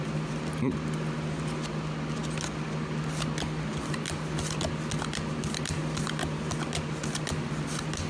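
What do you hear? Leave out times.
A stack of football trading cards being thumbed through by hand.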